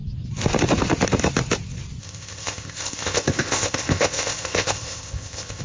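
A rapid run of sharp crackles, about ten a second for just over a second, then scattered single crackles: dry grass crackling as an eagle struggles with the prey under it.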